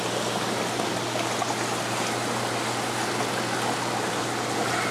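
Water running and splashing in an aquarium, a steady rushing with a low steady hum beneath it.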